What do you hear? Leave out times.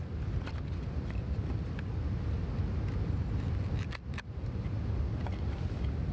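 A knife splitting and shaving thin wooden kindling sticks, heard as scattered sharp clicks and cracks over a loud, steady low rumble of outdoor background noise.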